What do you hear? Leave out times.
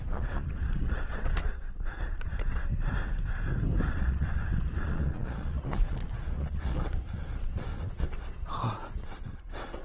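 Mountain bike descending a dirt forest trail at speed: tyres rumbling over loose soil and roots, with a constant clatter of knocks and rattles from the bike over bumps.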